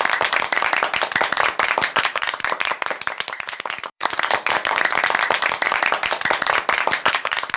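Applause: a crowd clapping densely and evenly. It cuts out abruptly for a moment about three and a half seconds in, then starts again.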